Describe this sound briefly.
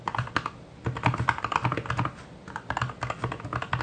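Slow typing on a GK61X 60% mechanical keyboard with lubed and filmed Gateron Red Ink V2 linear switches, a stainless steel plate, a plastic case and DSA keycaps, set on a bare desk with no mat.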